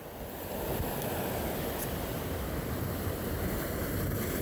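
Sea surf surging and washing over rocks, growing louder about half a second in, with wind rumbling on the microphone.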